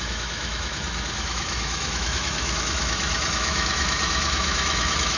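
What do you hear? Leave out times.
Suzuki F6A 660 cc three-cylinder engine of a 1995 Suzuki Carry mini truck idling steadily.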